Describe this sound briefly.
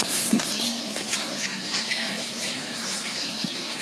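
Outdoor morning ambience of birds chirping.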